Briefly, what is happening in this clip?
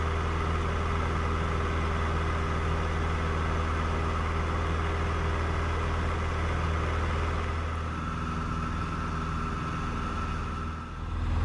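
Steady drone of a Robin DR400's piston engine and propeller in flight, heard inside the cockpit.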